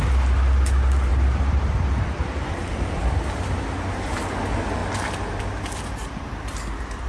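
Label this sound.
ambient rumble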